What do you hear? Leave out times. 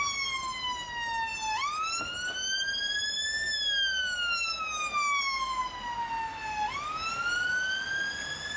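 Unmarked police car's siren on a slow wail.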